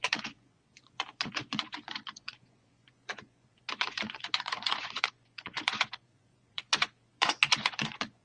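Typing on a computer keyboard: runs of quick key clicks broken by short pauses.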